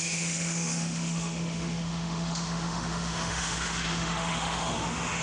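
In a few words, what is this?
engine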